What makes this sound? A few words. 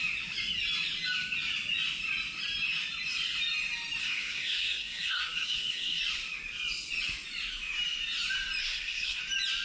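birds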